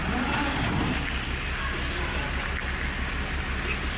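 Steady low hum of an idling vehicle engine with street noise, and one louder low swell about a second in.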